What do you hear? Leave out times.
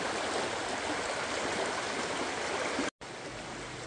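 A flock of ducks quacking continuously in a dense chatter.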